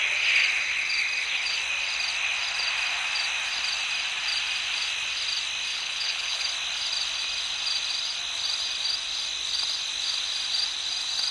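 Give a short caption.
Wordless ambient passage of a record played from vinyl.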